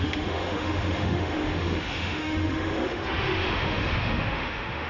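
Motorbike engine running steadily while riding along, heard from the bike itself, with a steady low hum under a haze of road noise.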